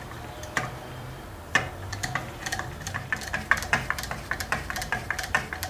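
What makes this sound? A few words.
shock adjuster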